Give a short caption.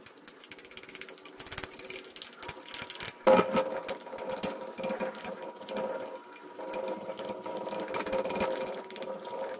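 Plastic utensil stirring and scraping glue and glitter in a glass bowl, in faint irregular clicks and scrapes.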